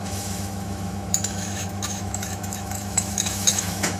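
Scattered light clinks and ticks of kitchen utensils, beginning about a second in, as sugar is added to a blender jug, over a steady low hum.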